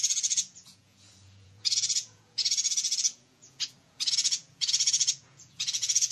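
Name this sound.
songbird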